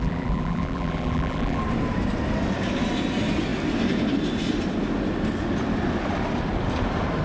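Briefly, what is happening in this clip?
Tatra T3SU tram running past on street track.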